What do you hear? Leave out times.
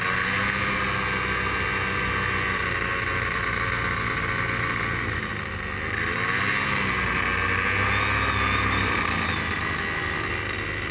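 Paramotor engine and propeller running steadily in flight.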